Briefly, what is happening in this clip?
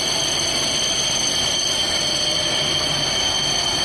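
PF-A 2900 jumbo roll slitting rewinder running at a work speed of 390 m/min: a steady machine noise with several steady high-pitched tones over a low hum.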